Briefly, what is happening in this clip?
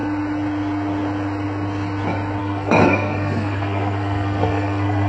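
Steady electrical hum in a kitchen, with a handful of sharp knocks and clinks of crockery and metal being handled.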